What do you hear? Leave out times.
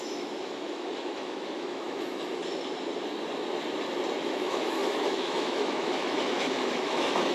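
JR EF65 electric locomotive hauling four flatcars loaded with rails, running close by.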